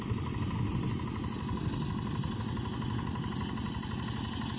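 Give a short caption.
Two-wheel hand tractor's engine running steadily while pulling a ride-on leveller through the wet paddy mud, growing louder as it comes nearer.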